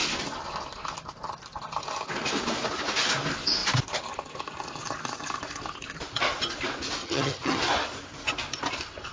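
Hot water poured from a jug into glass mugs of coffee powder, then a metal spoon stirring and clinking against the glass several times.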